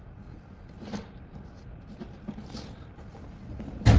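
Light rustling and scraping of a pleated media filter sliding along the metal tracks of a sheet-metal filter cabinet, with a few soft clicks. A louder knock comes right at the end.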